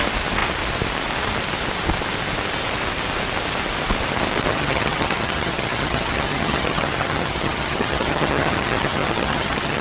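Steady hiss of an old film soundtrack, with a few faint clicks scattered through it.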